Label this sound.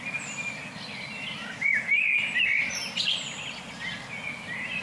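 bird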